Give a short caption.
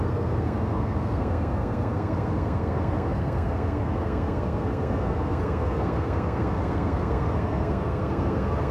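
Steady low drone of a truck's engine and tyres on the road, heard from inside the cab while cruising at highway speed.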